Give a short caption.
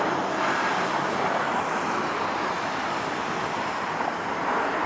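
Jet airliner departure noise: a Boeing 737's engines at climb thrust overhead.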